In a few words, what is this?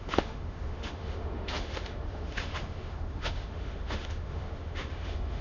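footsteps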